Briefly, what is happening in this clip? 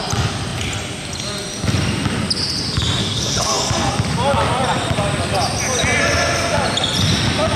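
Basketball dribbling and bouncing on a hardwood gym floor, with indistinct players' voices throughout.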